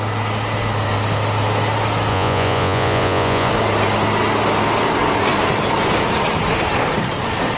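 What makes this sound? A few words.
tractor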